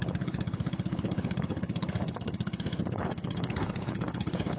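Engine of a small wooden fishing boat running steadily under way, a fast, even chugging.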